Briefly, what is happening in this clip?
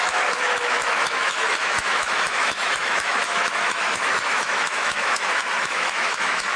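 A large audience applauding.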